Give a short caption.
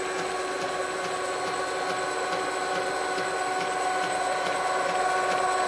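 1957 CVA toolroom lathe running under power from its 4 HP three-phase motor on a VFD: a steady mechanical whine with several held tones, and a regular clunking from the drive belt, which is coming apart at its join.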